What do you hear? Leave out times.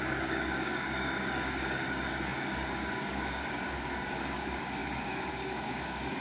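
Reform Mounty 100V tractor's 100 hp engine running steadily under load while driving a towed Major TDR20000 roller-wing rotary mower through wet grass. The sound fades a little as the machine moves away.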